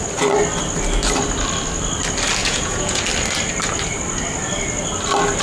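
Crickets chirping in a steady high trill behind soft crinkling and squishing as besan batter is pressed by hand into a plastic packet. A short louder sound comes about half a second in and again near the end.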